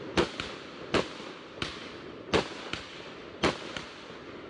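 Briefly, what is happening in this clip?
Fireworks going off close by.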